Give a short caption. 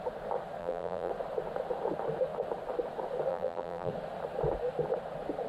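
Muffled underwater lake ambience: a steady low hum with many small irregular clicks and ticks throughout.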